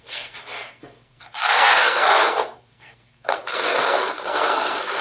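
A 3/8-inch square-notch steel trowel combs thinset mortar into ridges on a floor, making rasping scrapes. A light short stroke comes first, then two long, loud strokes.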